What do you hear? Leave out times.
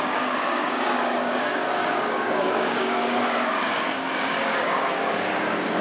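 WISSOTA Street Stock dirt-track race cars running hard at racing speed. Their V8 engines make a steady, loud, unbroken drone.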